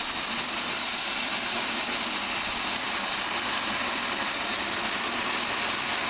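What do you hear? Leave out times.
Maize thresher running steadily: a loud, even mechanical noise that does not change.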